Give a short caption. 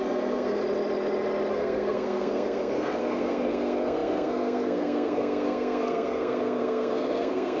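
Simulated tank engine sound from the Heng Long Panther G RC tank's sound unit, a steady engine drone from its small speaker.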